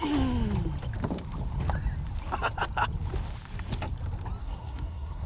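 Wind buffeting the microphone in an open boat, a steady low rumble throughout. A short falling whoop of excitement comes right at the start, and a few sharp knocks follow about three seconds in as the hooked bass is brought aboard.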